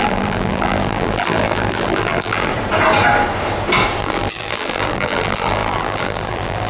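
Irregular metal knocks and scrapes from an electric garage heater's sheet-metal housing being handled and tilted on its ceiling mounting bracket, over a low steady hum.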